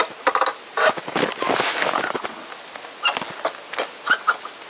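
Hands working a wooden trap box and the marten trap set in it to close it: a run of sharp clicks and knocks, with a stretch of scraping about two seconds in.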